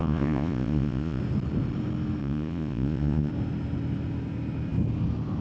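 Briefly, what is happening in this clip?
Ducati 1098S L-twin engine pulling hard at speed.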